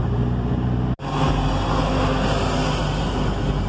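Steady engine hum and road noise of a car driving along a highway, heard from inside the cabin. There is a brief sudden drop-out of the audio about a second in.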